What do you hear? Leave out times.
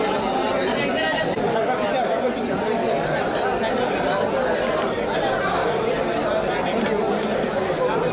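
A crowd of people talking at once: steady, overlapping chatter with no single clear voice.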